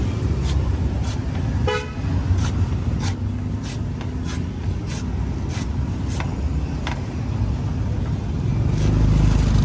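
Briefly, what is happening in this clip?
A large knife chopping into green coconut husks, a string of sharp hits over steady street traffic.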